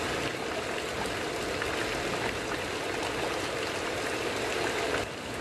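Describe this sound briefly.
Heavy rain falling steadily on a metal roof, a dense even patter with no let-up.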